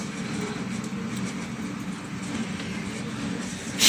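A steady, low mechanical drone without any clear change or distinct event.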